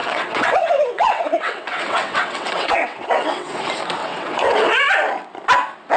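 Labrador barking and yipping in several short bursts, pitched high by the sped-up recording, with a few sharp clicks in between.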